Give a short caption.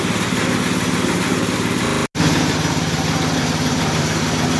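Compact rice milling machine running steadily, grain pouring through its mesh sieve and down the outlet chute.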